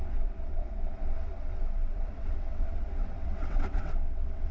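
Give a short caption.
Driver's cab of a Bombardier TRAXX class 186 electric locomotive running light.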